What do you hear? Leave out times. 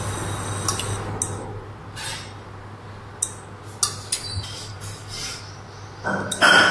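Mustard seeds in hot oil in a steel kadai.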